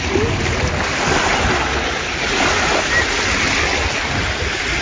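Small bay waves washing and lapping against the shore, with wind buffeting the microphone as a steady low rumble.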